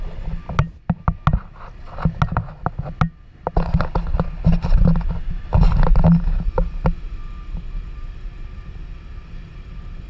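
Sharp, irregular knocks and taps over a low wind rumble on the microphone. The knocks come thick for about seven seconds, then give way to a quieter, steadier rumble.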